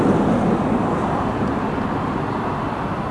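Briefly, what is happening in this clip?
Boeing 787-10 jet engines at takeoff thrust: a continuous rushing jet noise with a low steady drone.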